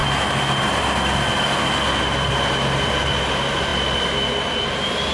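Northern Class 142 'Pacer' diesel multiple unit pulling away from the platform: its underfloor diesel engine runs with a low rumble, with a steady high whine that rises slightly in pitch near the end. The sound fades gradually as the unit moves off.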